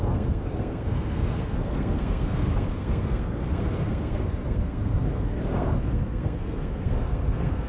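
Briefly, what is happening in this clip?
Steady wind noise on the microphone of an electric unicycle riding a dirt track at about 20–27 km/h, with a low rumble from rolling over the ground.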